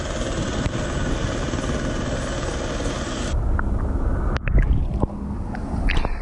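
Steady rushing noise, which changes sharply about three and a half seconds in to a lower, gusty buffeting of wind on the microphone, with a few sharp knocks.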